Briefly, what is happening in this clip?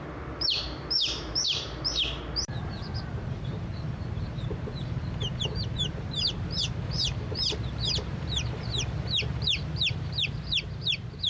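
Baby chick peeping: short, high-pitched peeps that slide downward.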